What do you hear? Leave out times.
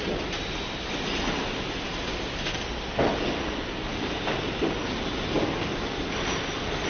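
IBR roof panel roll forming machine running, metal sheet feeding through its forming roller stations: a steady mechanical running noise with a few scattered knocks.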